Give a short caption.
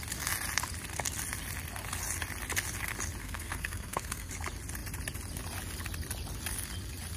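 Steady hiss of a portable gas canister stove toasting bread in a small pan.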